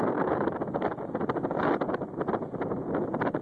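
Skateboard rolling at speed over asphalt: a continuous rough rumble of the wheels, with wind buffeting the microphone.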